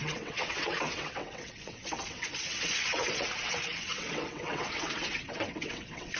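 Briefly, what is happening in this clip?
Water splashing and sloshing in a plastic drum of catfish as a small pail and a hand are dipped in and worked through the water.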